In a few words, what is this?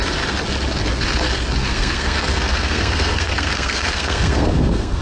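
wind noise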